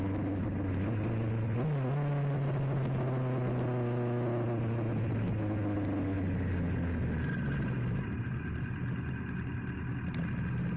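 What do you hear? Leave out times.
Motorcycle engine running loud and steady at cruising speed.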